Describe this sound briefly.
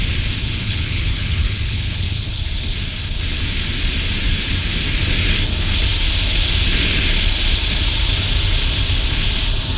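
Steady, loud wind rushing over the microphone of a camera on a moving motorbike at road speed, with the bike's engine and tyre noise running underneath.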